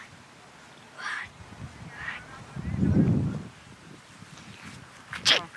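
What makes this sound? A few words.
animal call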